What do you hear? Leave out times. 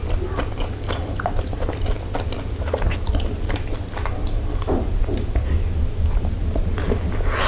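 A person biting and chewing a soft-bun hot dog with coney sauce and mozzarella: wet mouth sounds and small clicks throughout.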